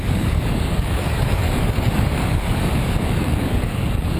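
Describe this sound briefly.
Steady wind buffeting the microphone of a camera flying under a paraglider, a dense rushing noise heaviest in the low end that swells and eases slowly.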